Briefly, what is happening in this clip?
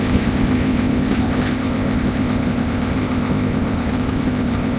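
An engine running steadily at an even, unchanging speed, like idling, with a constant hum and no revving.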